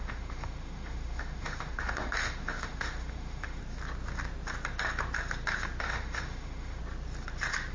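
A deck of tarot cards being shuffled by hand: a run of light card clicks and flicks, busiest around two seconds in and again around five to six seconds in.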